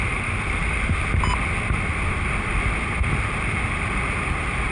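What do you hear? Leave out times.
Steady rush of airflow over the camera microphone of a paraglider in flight.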